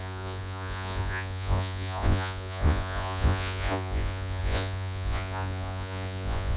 楊梅第一市場, Yangmei Dist., Taoyuan City - Old traditional market
Old traditional market, traffic sound, vendors peddling Binaural recordings, Sony PCM D100+ Soundman OKM II
Taoyuan City, Taiwan, August 2017